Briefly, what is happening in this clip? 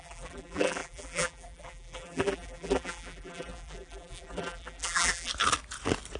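Close-up crunching and chewing of freezer frost: irregular sharp, crackly bites and grinding of frozen ice crystals in the mouth.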